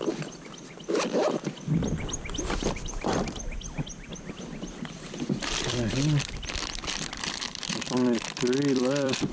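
Fishing tackle being handled in a kayak: scattered clicks and knocks, then denser rustling in the second half as a plastic bag of soft-plastic baits is pulled out and handled.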